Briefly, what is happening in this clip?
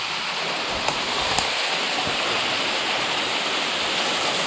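Small waterfall splashing off a rock ledge into a shallow pool: a steady rush of falling water.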